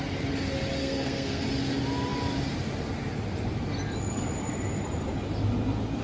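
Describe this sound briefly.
Steady outdoor background noise.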